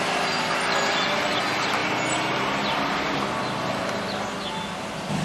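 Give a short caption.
Steady background hiss and hum with a few faint, short bird chirps.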